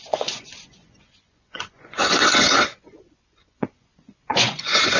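Short rustling, crackling noises picked up by a voice-chat microphone: a brief one, a louder one about two seconds in, a single sharp click, then more rustling near the end.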